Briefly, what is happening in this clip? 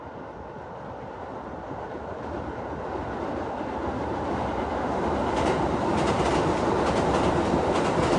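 Tokyo Metro Tozai Line electric train crossing a steel truss river bridge.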